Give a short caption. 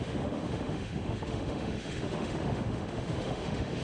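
Steady aircraft noise from a parked Airbus A320-family jet airliner at the stand: a dense low rumble with a faint, even high whine above it.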